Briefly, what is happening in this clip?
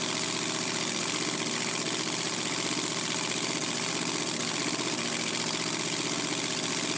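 Racing car engines running at idle, the pitch wavering slightly.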